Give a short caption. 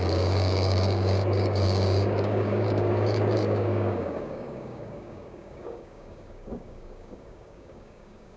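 Hino 500 truck's diesel engine heard from inside the cab, pulling steadily under load.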